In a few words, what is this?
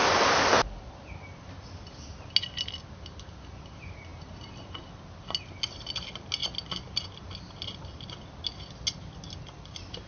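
metal parts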